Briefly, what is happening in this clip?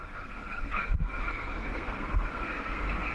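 Onboard running noise of an electric Power Wheels-based racing kart lapping the track, with its motor and wheels running steadily.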